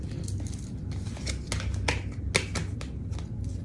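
A deck of tarot cards being picked up and shuffled by hand: faint, irregular soft clicks and snaps of the cards against each other.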